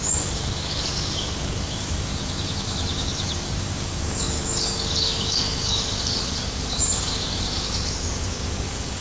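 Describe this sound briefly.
Birds singing, with repeated short high chirps and trills, over a loud steady rushing hiss.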